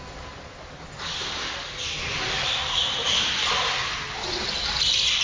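Go-kart tyres screeching on the smooth indoor track floor over a low rumble. The hiss swells about half a second in and peaks twice, in the middle and near the end.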